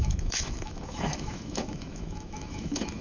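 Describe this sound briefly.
Irregular sharp clicks and snaps.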